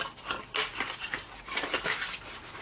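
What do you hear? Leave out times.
Patterned paper band being handled and wrapped around a cardstock box by hand: irregular papery rustles and scrapes with sharp clicks.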